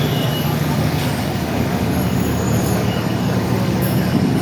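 Steady low hum of idling heavy vehicle engines with street traffic around.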